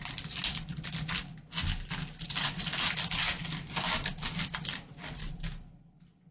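Foil trading-card pack torn open and crinkled by gloved hands: a dense run of sharp crackles and rips with a short pause about a second in, stopping about five and a half seconds in.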